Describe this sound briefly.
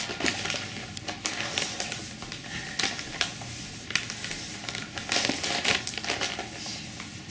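Crinkly gift wrapping crackling and rustling in irregular bursts as a small dog noses and paws at the wrapped present.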